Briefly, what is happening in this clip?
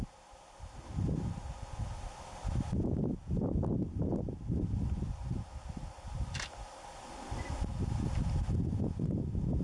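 Wind buffeting the microphone outdoors: an irregular low rumble that swells and fades in gusts, dropping away in a few brief lulls.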